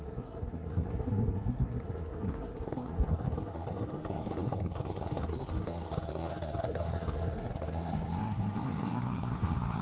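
Paramotor engine and propeller droning as the powered paraglider flies low past, the pitch wavering and growing higher and brighter near the end. Wind rumbles on the microphone throughout.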